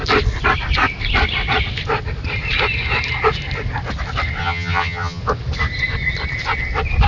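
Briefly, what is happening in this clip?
German Shepherd dogs panting close by, with short clicks and rustles as they move about. Clusters of high, rapid chirps from birds sound in the background.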